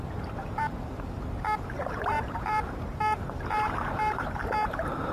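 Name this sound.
metal detector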